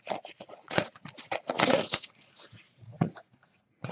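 Trading cards and cardboard card boxes being handled and shuffled: irregular clicks, scrapes and rustling, with a brief pause near the end.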